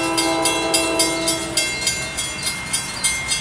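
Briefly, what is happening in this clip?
A steady rumble of engine and traffic noise gives way at a cut to grade-crossing bells ringing with a rapid, even stroke. Over the bells, an approaching NJ Transit PL42AC locomotive sounds its five-chime Nathan K5LA air horn for the crossing: a long blast, a short one and another long one.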